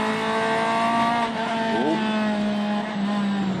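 Honda Integra rally car's engine, heard from inside the cabin, running at high revs at a nearly steady pitch, with a brief dip about one and a half seconds in.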